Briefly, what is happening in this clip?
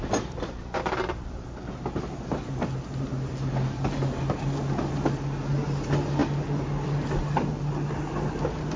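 Philadelphia nearside streetcar 6618 running along the track, heard from aboard: wheels clicking over the rail joints.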